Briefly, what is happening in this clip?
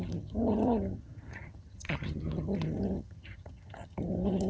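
A kitten growling while it eats.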